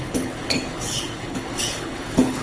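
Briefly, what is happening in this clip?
Scattered small clicks and clinks of a fork against a bowl and cups as people eat at a table.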